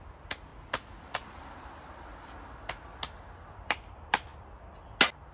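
Sharp clicks and light knocks of plastic and metal parts being handled and fitted on an Iseki mini tiller's engine, most likely the air-cleaner cover going back on. There are about ten separate clicks, the loudest a little past four and a half seconds in.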